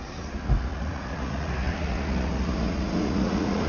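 A motor vehicle's engine running steadily on the street, a low hum, with a single low thump about three-quarters of a second in.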